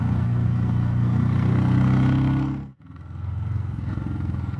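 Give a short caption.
Royal Enfield Classic 350 Reborn's 349 cc single-cylinder engine running under way, fitted with a DNA Stage 2 performance air filter, with a bassy note.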